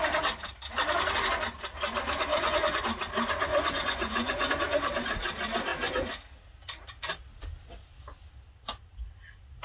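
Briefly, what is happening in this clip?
Grace Company Qnique 15 Pro long-arm quilting machine stitching as it bastes the quilt top onto the frame.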